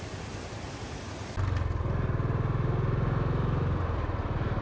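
A steady rushing noise for about a second and a half, then a sudden cut to a motorcycle engine running with a rapid low pulsing.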